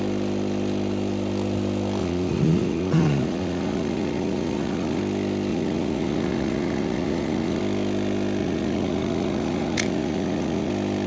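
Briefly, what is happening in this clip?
A steady motor hum: a drone of several fixed low tones at an even level.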